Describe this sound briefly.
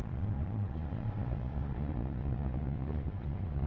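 Snowmobile engine running under way, steady and loud.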